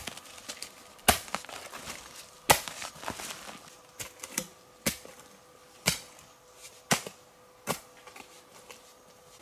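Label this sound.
chopping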